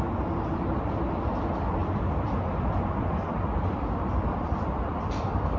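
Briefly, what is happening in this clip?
Outdoor ambience picked up by a phone microphone with its gain boosted: a steady low rumble.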